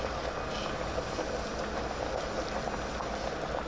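Pot of bean and sausage soup bubbling gently at a simmer, with a few soft pops of bursting bubbles over a faint steady hiss.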